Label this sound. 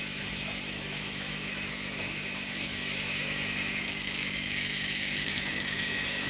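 toy train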